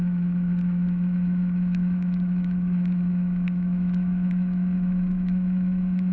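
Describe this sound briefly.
Vehicle engine running at a steady moderate speed, its pitch slowly sinking.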